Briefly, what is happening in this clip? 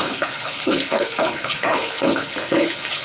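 A wooden spatula stirs sliced shallots sautéing in oil in a stainless steel pan, scraping and knocking against the pan irregularly over a steady sizzle.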